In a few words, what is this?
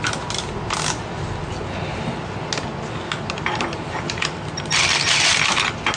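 cordless ratchet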